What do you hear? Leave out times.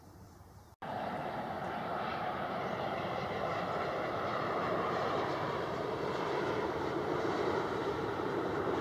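Boeing 787 Dreamliner jet engines on final approach with the gear down, passing close overhead.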